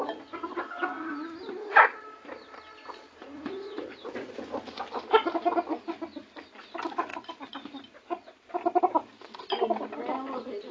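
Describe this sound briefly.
Domestic chickens clucking in irregular bursts, several birds calling at once.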